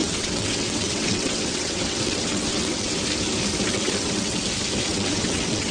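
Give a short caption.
Heavy downpour: steady, dense rain hammering a lawn, street and parked cars, with water pouring off the edge of a porch roof.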